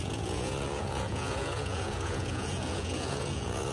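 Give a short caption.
Motor vehicle engine running loudly.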